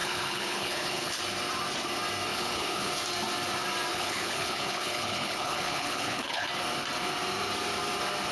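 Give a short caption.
Steady running noise of an industrial pail-filling line.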